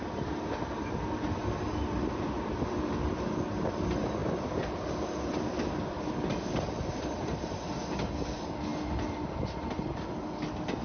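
Narrow-gauge White Pass & Yukon Route passenger train running along the track: a steady rumble of wheels on rail with scattered clicks at the rail joints and a faint steady squeal from the wheels on a curve.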